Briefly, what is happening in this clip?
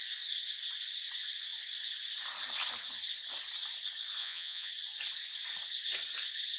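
Steady high-pitched chorus of insects.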